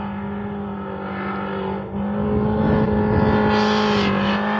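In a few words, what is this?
rally car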